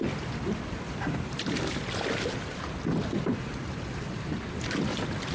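Scuba divers' regulator exhaust bubbles heard underwater: several short crackling bubble bursts at irregular intervals over a steady hiss.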